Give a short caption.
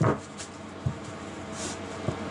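A deck of oracle cards being shuffled and handled by hand: soft card rustles with sharp taps and slaps at irregular intervals.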